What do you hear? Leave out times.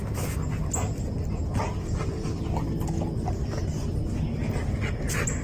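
A dog panting, over a steady low hum.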